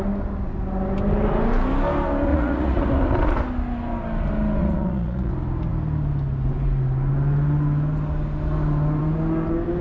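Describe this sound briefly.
Maserati Quattroporte's V8 engine and loud aftermarket exhaust, heard from inside the cabin while driving. The engine note climbs under acceleration several times and drops back between pulls.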